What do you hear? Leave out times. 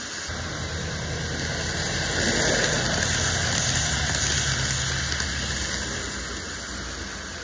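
Model trains running on track: a steady hiss of wheels rolling on the rails and small motors whirring.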